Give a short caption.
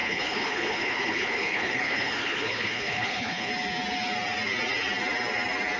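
Shark upright vacuum cleaner running on carpet.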